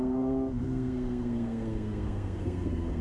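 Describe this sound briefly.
Kawasaki ZX-10R's inline-four engine heard from on the bike while riding.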